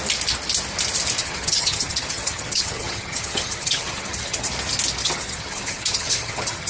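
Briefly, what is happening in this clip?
Steady rain falling, a dense patter of many drops.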